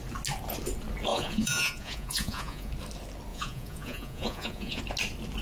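A person chewing food, with a few light clicks of a metal spoon on a plate and one sharper ringing clink about one and a half seconds in.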